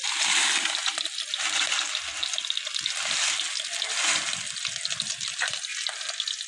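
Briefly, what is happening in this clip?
Sliced onions sizzling in hot oil in an iron kadhai.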